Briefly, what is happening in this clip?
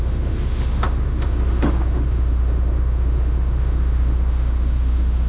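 Boat engine idling, a steady low rumble.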